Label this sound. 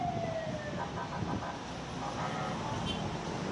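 siren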